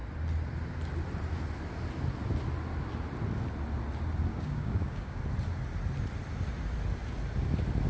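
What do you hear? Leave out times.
Steady low rumble of outdoor street ambience, with wind buffeting the microphone.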